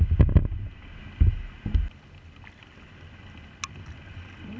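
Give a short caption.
Kayak being paddled in the rain: a steady hiss of rain.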